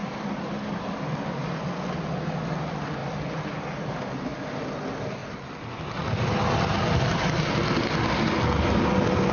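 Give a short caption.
OO gauge model locomotive running on the layout: the small electric motor's steady whine over the rattle of its wheels on the track, rising and falling in loudness.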